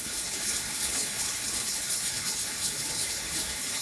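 A brush scrubbing a car's brake drum, a rough rasping, over the steady hiss of a parts washer's cleaning fluid running.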